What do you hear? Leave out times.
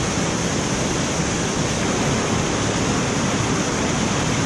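Rushing water of a mountain stream, a steady loud rush with no breaks.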